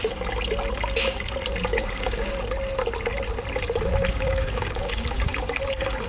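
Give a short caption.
Steady trickling of running water with a faint steady hum.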